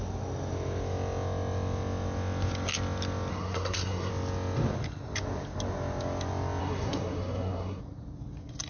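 A steady mechanical hum with a clear pitch, like a running motor, dips in pitch about five seconds in, picks up again, and fades near the end. Over it come a few sharp metallic clicks as the curved sica dagger's blade is handled and worked against its metal-fitted sheath.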